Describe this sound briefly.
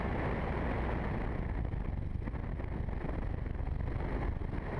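Bearhawk light aircraft's piston engine and propeller running during the landing roll on a grass strip.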